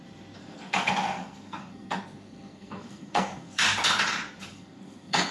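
Kitchenware clattering: about five sharp knocks and clinks of utensils or containers against a cooking pot or counter, each ringing briefly, the loudest just under four seconds in.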